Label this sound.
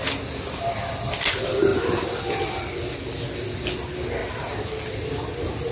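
scissors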